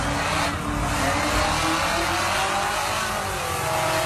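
A red 1996 Impala SS with a swapped-in supercharged LSA V8 launching at full throttle off a drag-strip start line, racing a second car. The loud engine note climbs in pitch as it pulls away.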